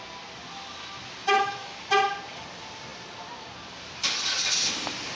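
2012 Jeep Patriot being remote-started: the horn gives two short toots about half a second apart, and about four seconds in the 2.4-litre engine starts and settles into a steady idle.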